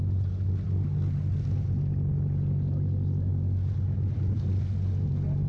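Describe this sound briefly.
Boat engine running steadily close to the microphone, a loud, even low hum.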